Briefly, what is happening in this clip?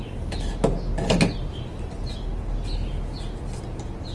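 Hand rivet nut tool clicking and creaking as its handles are worked to set threaded rivet nuts in a car's rear hatch.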